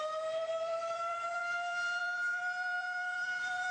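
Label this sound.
tornado siren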